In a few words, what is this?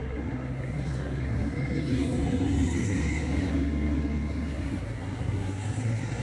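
engine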